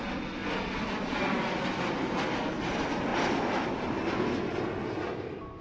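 Jet airliner engine noise, a steady loud rush that fades out near the end.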